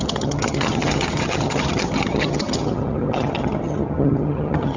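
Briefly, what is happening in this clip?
Small plastic test-kit parts and their clear plastic packaging being handled.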